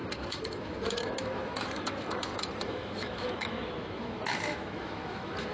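Irregular clicks and taps of a screwdriver and fingers on the plastic and metal parts inside an open Epson LX-300+ dot-matrix printer, with a louder, slightly longer one about four seconds in.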